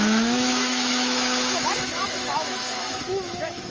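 The electric motor and propeller of an Apprentice RC trainer plane run up to a steady whine with a hiss of prop wash. The plane is on 3D-printed skis, taxiing on snow for takeoff, and the sound grows fainter over the last couple of seconds as it moves away.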